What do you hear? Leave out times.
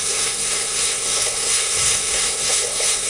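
Diced potatoes, onion and green chile strips (rajas) sizzling as they fry in a nonstick pan, stirred and tossed with a metal utensil.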